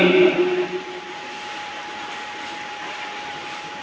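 A man's voice trails off in the first second, then a pause of faint steady hiss with a thin, steady high tone running under it.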